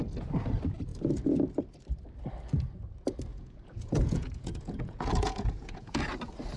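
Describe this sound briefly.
Scattered knocks, clicks and rustling of gear being handled on a boat deck: a storage hatch opened and a landing net pulled out of it.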